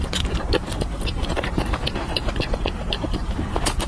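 Close-miked mouth sounds of someone chewing soft braised food, with irregular wet smacks and clicks of the lips and tongue over a steady low hum.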